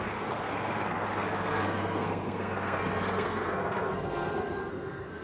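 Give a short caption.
Helicopter carrying an underslung bait-spreading bucket flying past.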